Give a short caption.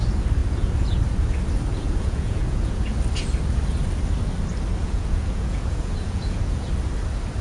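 A few short, faint bird calls scattered over a steady low rumble.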